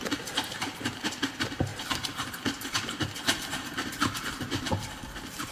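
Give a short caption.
Ice crunching as it is chewed close to the microphone.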